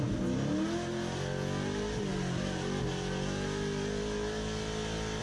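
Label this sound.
truck engine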